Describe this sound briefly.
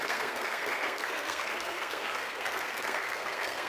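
Audience applauding.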